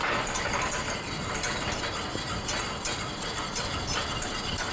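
Wire whisk beating egg yolks and water into a sabayon in a stainless steel saucepan over low heat, the wires scraping around the pan with repeated ticks as they strike its sides. This is the yolks being cooked slowly into a smooth sabayon, the base of a béarnaise sauce.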